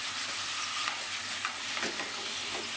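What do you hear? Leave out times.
Daikon radish steaks frying in a nonstick pan, sizzling steadily in a shallow layer of sauce.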